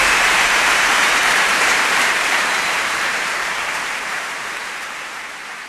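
The last held chord of a large choir and orchestra dies away in the first half-second, and a large arena audience's applause takes over, fading out gradually.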